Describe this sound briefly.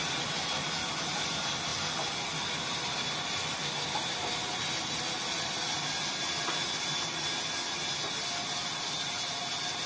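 Electric horizontal log band saw running steadily, its blade cutting through a log with a continuous hiss and a high whine.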